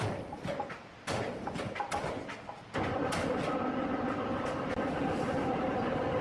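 A few scattered knocks from the heavy wooden slab and its wire-rope slings being handled. About three seconds in, an electric hoist starts and runs steadily as it lifts the slab.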